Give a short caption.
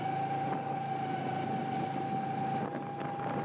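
Two-seat go-kart's small engine running steadily at speed, with a steady high whine over a dense rumble, heard from the seat.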